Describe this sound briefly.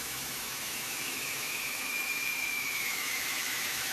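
Compressed air hissing steadily as it is blown through a car's engine cooling system, forcing flush water out of the coolant reservoir in a spray.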